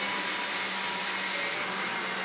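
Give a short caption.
DeWalt cordless drill with a countersink bit running steadily as it bores deep countersunk screw holes in plywood, its motor giving a steady whine.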